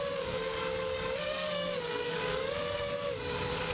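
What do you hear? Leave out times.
Radio-controlled helicopter flying low.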